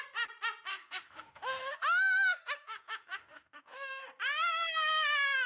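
A woman's high-pitched witch cackle: a run of quick staccato 'ha' notes, a loud held shriek about two seconds in, more quick notes, then a long note that slides down in pitch near the end.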